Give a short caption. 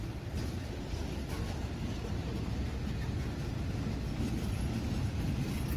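Freight cars rolling past: steady wheel-on-rail rumble, with the clickety-clack of wheels crossing rail joints.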